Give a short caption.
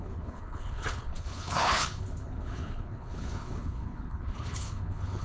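Gloved fingers rubbing along the wall-to-floor joint of a concrete shower base, smoothing a bead of silicone in soft repeated strokes.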